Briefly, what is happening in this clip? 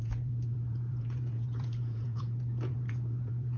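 A person biting into and chewing a Reese's peanut butter cup with potato chips in it, with small crunches and clicks from the chips. A steady low hum runs underneath.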